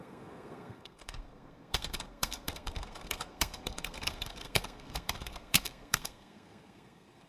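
Fingers typing on a laptop keyboard: a quick, irregular run of key clicks that starts after a faint low hum and stops about a second and a half before the end.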